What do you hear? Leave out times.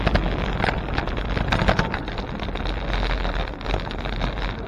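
Wind buffeting the microphone of a moving bicycle rider.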